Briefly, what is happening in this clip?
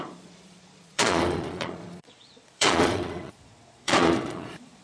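Hammer blows on a wooden stick braced against a bent chrome car grille, knocking the metal back into line.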